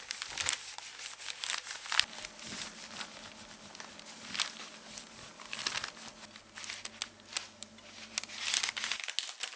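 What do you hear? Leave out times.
Clear plastic film and a paper napkin crinkling and rustling as they are handled, smoothed flat and pressed with an iron through baking paper.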